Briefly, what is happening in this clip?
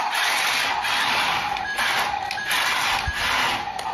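Toy RC dump truck driving over sand.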